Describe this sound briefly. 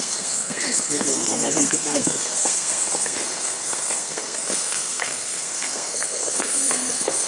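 Many bats squeaking and chittering in a cave, a steady mass of short high calls, with footsteps on stone steps.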